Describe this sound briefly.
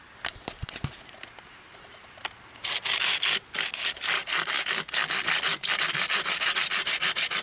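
Rusty handsaw sawing through a hard plastic trading-card case on a wooden board, in fast back-and-forth scraping strokes. A few light clicks come first.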